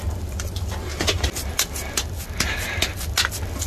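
Hands patting and pressing raw ground meat into a burger patty: faint, irregular soft slaps and clicks.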